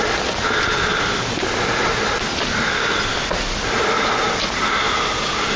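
A person's heavy breathing close to the microphone, about one breath a second, with sharp footfalls on rock every second or so.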